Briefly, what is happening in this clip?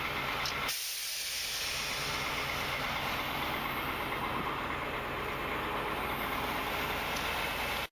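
Railway wagons rolling past close by, a steady loud rumble and rush of wheels on rail.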